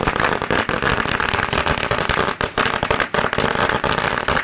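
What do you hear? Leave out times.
A 5,000-shot firecracker string going off, a rapid unbroken stream of loud bangs that keeps on without a pause.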